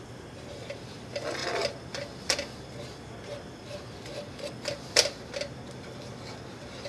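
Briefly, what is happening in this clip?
Metal spoon clicking and scraping against a pan as sugar is stirred while it melts into caramel: frequent light, irregular ticks.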